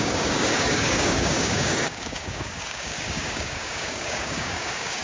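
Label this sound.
waves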